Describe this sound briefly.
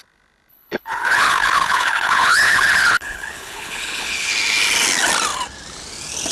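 Onboard sound of an LRP S10 Blast TX radio-controlled truggy driving off-road. Its motor and drivetrain whine high, the pitch rising and falling with the throttle.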